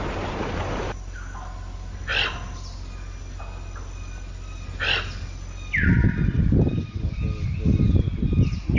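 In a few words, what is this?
birds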